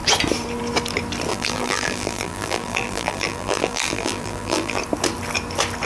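Close-up chewing of a mouthful with crisp little crunches and mouth clicks, a bite that includes crunchy seasoned dried radish (mumallaengi).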